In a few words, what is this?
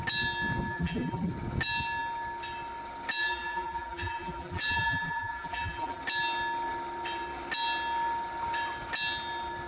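crossing bell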